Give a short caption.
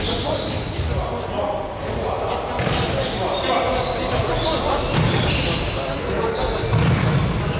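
Futsal players' shouts mixed with the thuds of the ball being kicked and bouncing on a hard indoor court, echoing in a large sports hall.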